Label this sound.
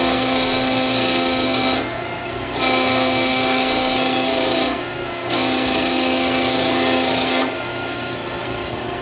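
hydraulic pump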